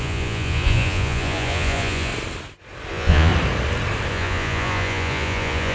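Steady rumble and hiss of a railway yard with a distant diesel locomotive engine running. The sound drops out briefly about two and a half seconds in at an edit, and comes back with a short low thump.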